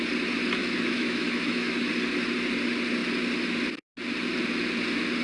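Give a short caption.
Steady drone of nearby vehicle engines and road traffic, with a low engine hum, cutting out briefly several times.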